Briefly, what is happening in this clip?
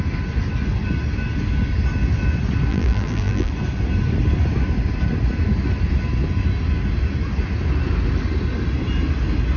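Freight train cars rolling past close by: a loud, steady rumble of steel wheels on rail, with a faint steady ringing from the wheels and rails above it.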